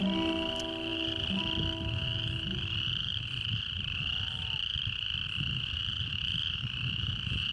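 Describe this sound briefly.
A chorus of frogs calling steadily in high, pulsing trills.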